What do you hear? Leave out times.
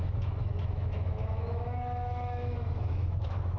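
Motorcycle engine running steadily while riding slowly, with scattered knocks and rattles.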